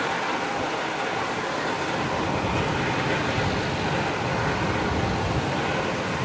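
Steady outdoor wind noise with the hiss of ocean surf, the wind buffeting the microphone as a low rumble that grows stronger partway through.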